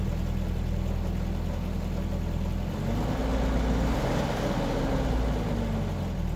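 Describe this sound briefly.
Motor vehicle engine running steadily.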